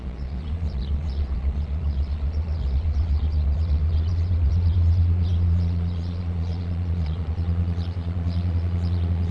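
Freight train diesel locomotives running, a deep, fast-pulsing rumble that swells to its loudest about halfway through and then eases a little, with short high squeaks over it. Faint steady horn-like tones begin near the end.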